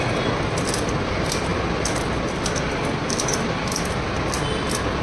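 Small kitchen knife slicing green chillies against a stainless steel plate: a string of light, irregular clicks as the blade cuts through and taps the plate, over steady background noise.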